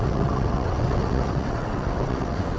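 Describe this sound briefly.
Rental go-kart heard from onboard at speed: its engine running steadily under the rush of wind and tyre noise through the corners.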